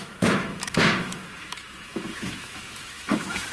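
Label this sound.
footsteps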